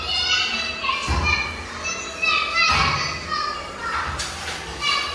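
Children's voices and shouts at play, high-pitched and in short phrases, with a few dull thumps.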